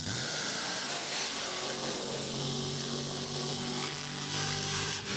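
Loud sand-drag race vehicle engine running at high revs. Its pitch rises about a third of half a second in and then holds steady, with a strong rushing noise over it that eases near the end.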